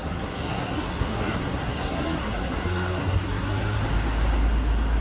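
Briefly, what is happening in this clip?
Steady hum and hiss of a stopped Keikyu 800 series electric train.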